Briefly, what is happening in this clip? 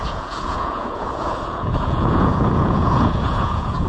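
Wind rushing over the microphone while a snowboard slides and scrapes across chopped-up, crusty snow, the noise swelling and easing with the riding.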